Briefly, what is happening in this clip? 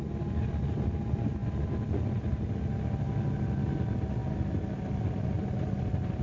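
MCW Metrobus's Cummins diesel engine and driveline running under way, heard on board.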